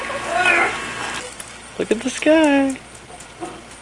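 A one-year-old baby vocalizing: a few short sounds, then one held, pitched 'aah' about halfway through that falls a little in pitch.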